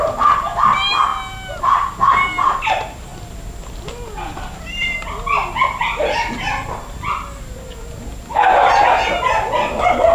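Several caged cats meowing, short pitched calls coming in quick succession at first, then more sparsely, with a louder jumble of overlapping calls about eight and a half seconds in and a short cluster near the end.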